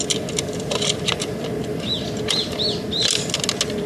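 A bird giving short arched chirps, several of them in the second half, over irregular light clicks and taps, with the loudest cluster of clicks about three seconds in. A faint steady hum runs underneath.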